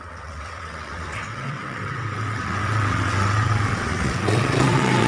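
Motorcycle engine running as it approaches along the street, growing steadily louder.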